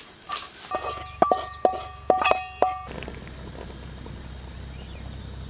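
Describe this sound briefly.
Camp cooking on a portable gas cartridge stove: pots, pans and utensils clinking and knocking, and a wooden spatula scraping and stirring greens in a wok.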